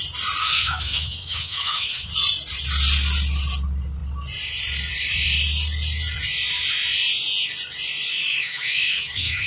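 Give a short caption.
Spectacle lens grooving machine at work: the lens edge is held against the spinning wheel, making a steady high grinding hiss over the motor's low hum.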